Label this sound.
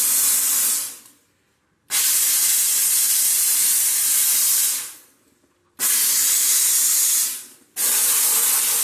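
steam cleaner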